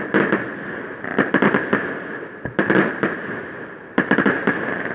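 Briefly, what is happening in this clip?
Aerial firework shells bursting: clusters of sharp bangs with echoing tails.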